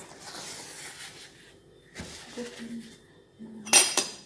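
A steel pot and metal utensils being handled and wiped: rubbing and light clatter, then one sharp, ringing metal clank about three and a half seconds in.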